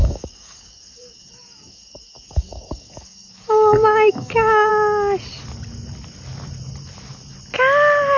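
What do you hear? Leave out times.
Evening insect chorus of crickets chirping steadily in a grassy field.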